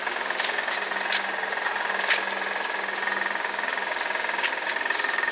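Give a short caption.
Steady machine hum with a constant high whine, and a few scattered sharp clicks.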